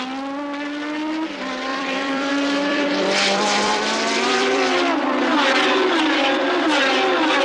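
A pack of 1977 Formula One cars accelerating through a wet chicane. One engine note climbs, dips at a gear change about a second in and climbs again. Over the second half more cars pass close with rising and falling notes, over a hiss of spray from the soaked track.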